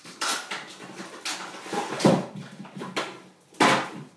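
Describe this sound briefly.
Kitchen worktop clatter.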